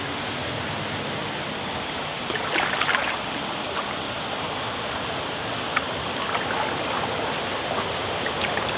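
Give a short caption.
Steady rush of moving river water, with splashes and knocks of a canoe paddle dipping into it.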